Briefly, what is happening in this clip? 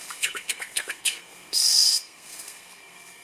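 Three-week-old Border Collie puppies squeaking and yipping as they play-fight in shredded newspaper, the paper rustling under them.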